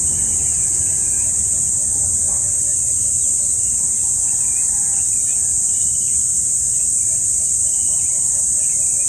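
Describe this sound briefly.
Steady, high-pitched insect chorus droning without a break, with faint short bird calls repeating in the background.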